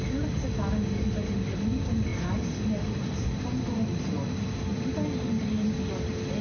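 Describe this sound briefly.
Bernina Express train running, heard from inside the carriage: a steady rumble with a constant hum, and people's voices talking over it.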